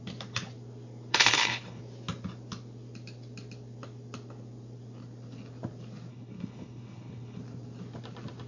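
Small clicks and taps of a hex driver and hand on the plastic chassis of an RC crawler, with one louder short clatter about one and a half seconds in. Near the end comes a fast fine ticking as the driver turns a screw out of the skid plate, over a steady low hum.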